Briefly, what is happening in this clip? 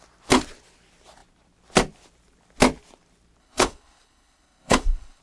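Body slaps.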